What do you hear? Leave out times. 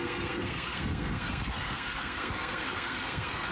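The cooling fans of many GPU cryptocurrency mining rigs running flat out.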